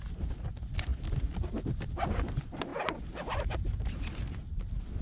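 4 mm lacing rope being pulled through the eyelets of a Hobie 16 trampoline and its lacing strip, heard as a string of irregular rubbing, zipping strokes.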